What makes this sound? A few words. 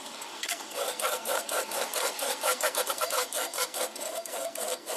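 metal file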